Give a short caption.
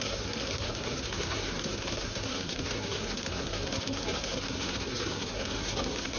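Steady vehicle noise on a highway: a low engine hum under an even rush of road and tyre noise, with no sudden impacts.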